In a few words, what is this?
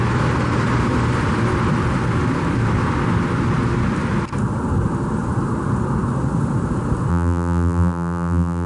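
traffic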